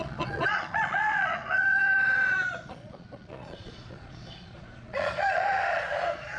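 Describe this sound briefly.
Gà chuối roosters, a Vietnamese crossbred chicken, crowing over and over.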